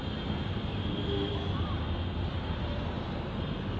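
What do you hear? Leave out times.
Steady low rumbling background noise at an even level, with no distinct events standing out.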